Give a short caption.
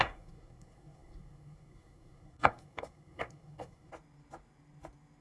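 Chef's knife chopping a dill pickle on an end-grain wooden cutting board.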